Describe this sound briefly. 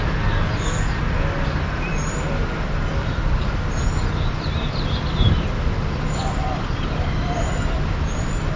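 Street ambience: a steady low traffic hum.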